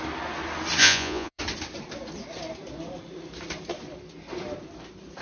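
Domestic pigeons cooing in a loft, low warbling calls going on throughout. A brief, loud, noisy burst comes about half a second in, and the sound cuts out for an instant just after it.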